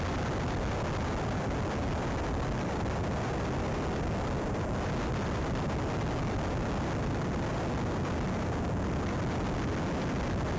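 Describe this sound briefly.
Loud, steady rush of wind on the microphone and rolling noise from a Greenpower electric race car driving at speed on tarmac.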